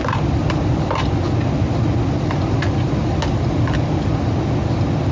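Scattered small clicks and taps of someone eating from a plastic food container, irregular and a few per second at most, over a steady low background hum.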